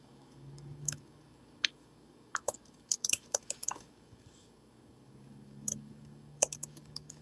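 Computer keyboard keys clicking faintly in two short runs of typing, with a few single keystrokes.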